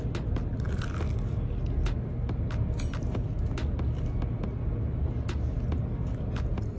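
People eating pizza rolls close to the microphone: scattered clicks and small crunches of biting and chewing over a steady low rumble.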